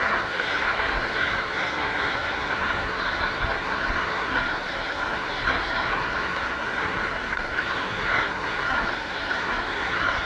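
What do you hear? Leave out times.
Water rushing and splashing along the nose of a Fanatic Ultra Cat windsurfing longboard as it sails through light chop.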